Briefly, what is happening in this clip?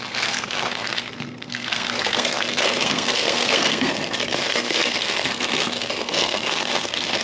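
Water running from a kitchen tap and splashing, with several sharp knocks.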